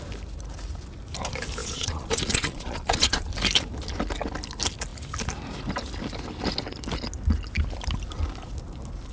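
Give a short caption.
Close-miked eating of large sausages: bites through the casing and wet chewing, with sharp little clicks and smacks scattered throughout.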